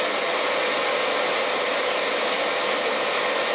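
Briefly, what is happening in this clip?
Dumore 44 tool post grinder running steadily at speed while its wheel is dressed by a single-point diamond, mixed with a vacuum cleaner extracting the dressing dust. A constant motor whine over an even rushing noise.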